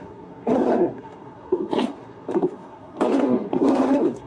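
Shoes stepping and scuffing on a folding curb ramp with a grip-coated surface: about half a dozen heavy thuds and scrapes as someone walks on it.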